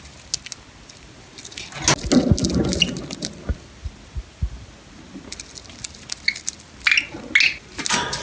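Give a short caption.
Budgerigar pecking seeds from a hand-held millet spray.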